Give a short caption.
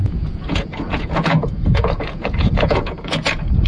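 Parts and tools being handled by gloved hands in a car's engine bay.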